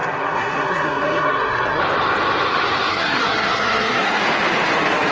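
Jet engines of a formation of Aermacchi MB-339 display jets passing overhead: a steady rushing noise that grows slowly louder.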